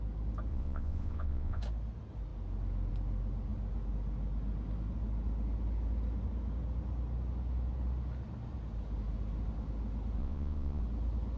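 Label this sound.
truck engine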